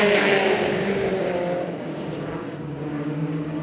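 A pack of Pro 4 stock cars racing past at full throttle on the start. Their engines are loudest at first, then the note drops a little and fades as the field pulls away, about two seconds in.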